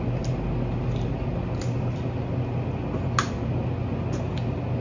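Eating sounds from a seafood boil: wet, squishy chewing and picking at crab legs, with scattered small clicks and one sharp click a little past the middle, over a steady low room hum.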